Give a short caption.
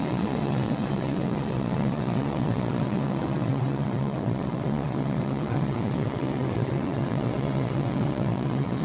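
An R142 subway train arriving at an underground station and running along the platform: a loud, steady rumble of steel wheels on rail with clickety-clack.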